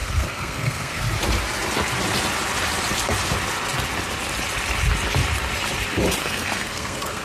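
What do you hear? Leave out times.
Hamburger patties and crumbled ground meat sizzling in a nonstick skillet on a portable butane camp stove, a steady frying hiss with scattered small pops and crackles.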